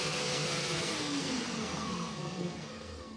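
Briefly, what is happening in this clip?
Scheppach MSB1100 metal band saw running free with no workpiece.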